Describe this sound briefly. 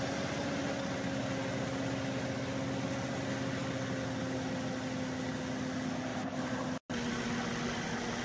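Fiat 640 tractor's diesel engine running at a steady idle.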